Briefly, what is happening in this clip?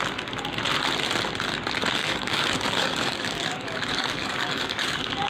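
Plastic packaging bags crinkling and rustling as they are handled and opened by hand, a continuous run of small crackles.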